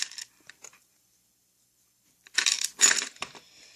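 Zip-top plastic bag stuffed with small packets of modelling clay, crinkling and rustling as it is shaken and handled, in short bursts: once at the start and again about two and a half seconds in, with dead silence between.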